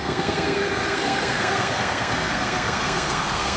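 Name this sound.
freight train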